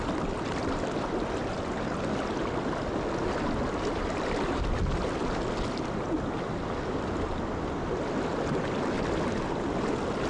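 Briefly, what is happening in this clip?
Rapids of a large river rushing steadily, a constant wash of flowing water.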